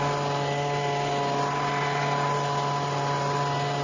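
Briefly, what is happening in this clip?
Leaf blower running at a steady high speed.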